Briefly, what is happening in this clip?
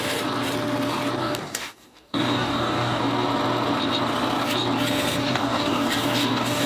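Benchtop drill press motor running with a steady hum while a bit bores 5/8-inch holes into plywood.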